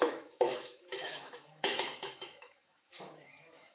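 A metal spoon clinking and scraping against a steel bowl while stirring whisked curd, in quick, irregular strokes that stop about two and a half seconds in, with one softer scrape near the end.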